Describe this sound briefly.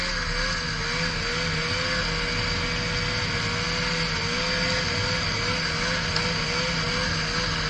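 Ski-Doo Summit 600R E-TEC snowmobile's two-stroke twin running at a steady cruising pace, its pitch wavering slightly.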